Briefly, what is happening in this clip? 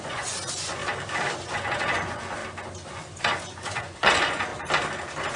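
Hands pressing and rubbing a sheet of carpet, coated in spray adhesive, onto the inside walls of a steel gun cabinet: irregular scraping and rustling strokes.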